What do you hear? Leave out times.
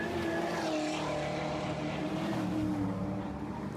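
Holden VE Commodore engine revving hard while the car slides with its rear tyres spinning, the revs rising and falling again and again.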